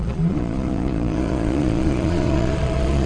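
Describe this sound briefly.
1978 Porsche 911 SC's 3.0-litre air-cooled flat-six, with 964 cams, headers and a Supertrapp exhaust, heard from inside the cabin pulling under acceleration. Its pitch climbs steadily, and it dips sharply and recovers a few times.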